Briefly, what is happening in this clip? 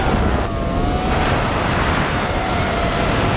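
FPV quadcopter's electric motors whining, the pitch dipping and rising with the throttle, over heavy wind rush on the onboard microphone.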